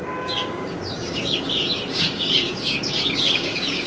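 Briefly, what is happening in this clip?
Flock of sparrows chirping.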